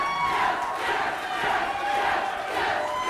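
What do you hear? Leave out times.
A small crowd cheering and shouting.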